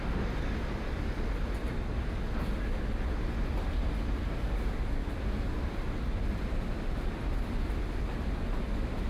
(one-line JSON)
{"title": "臺北市立聯合醫院仁愛院區, Taipei City - By walking to the hospital", "date": "2015-07-24 13:26:00", "description": "By walking to the hospital", "latitude": "25.04", "longitude": "121.55", "altitude": "17", "timezone": "Asia/Taipei"}